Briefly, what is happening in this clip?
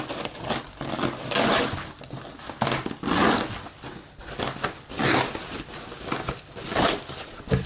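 Foil-faced foam insulation wrap and brown kraft paper crinkling and rustling in irregular bursts as a parcel is cut and pulled open by hand.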